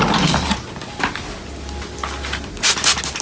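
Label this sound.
sliding door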